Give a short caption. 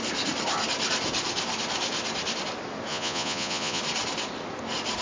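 Bone-dry PMC silver metal clay ring being sanded on the inside against a roll of sandpaper.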